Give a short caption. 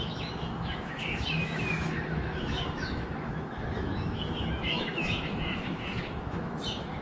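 Birds chirping outdoors: many short, faint calls scattered throughout, over a faint low steady hum.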